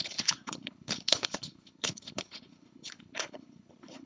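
Trading cards being handled: a run of quick, light scrapes, ticks and rustles as the cards slide against each other and against the fingers, busiest near the start and about a second in.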